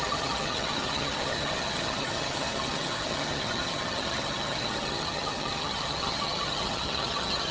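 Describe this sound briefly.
Audi Q7's 4.2-litre V8 TDI diesel engine idling steadily with its new oil cooler fitted.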